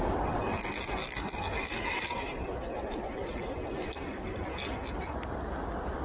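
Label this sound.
fly reel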